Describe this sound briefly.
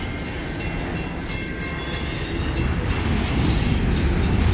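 Union Pacific double-stack intermodal freight train passing close by.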